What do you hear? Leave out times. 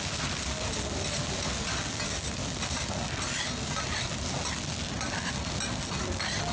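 Egg garlic rice sizzling on a teppanyaki steel griddle while two steel spatulas stir, chop and scrape it across the hot plate.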